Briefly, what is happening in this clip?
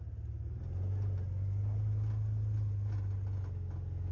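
Side-by-side UTV's engine running as it drives, a steady low drone.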